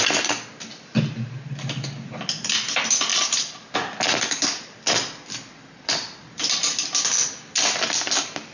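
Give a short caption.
Makeup brushes clicking and rattling against each other and a clear plastic brush pouch as they are slid in and handled.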